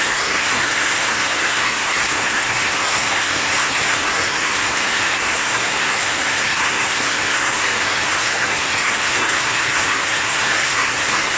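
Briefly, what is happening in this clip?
Shallow upper reach of the Noguera Pallaresa river running over rocks and stones: a steady, even rush of water that does not change.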